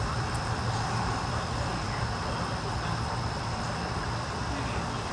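A night insect trilling as one steady, unbroken high tone over a faint, even hiss of outdoor night ambience.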